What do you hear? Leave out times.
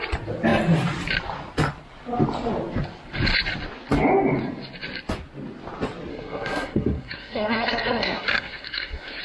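A caver climbing down a chain over rock: irregular sharp clinks and knocks with scraping, and short grunts and hard breathing from the effort.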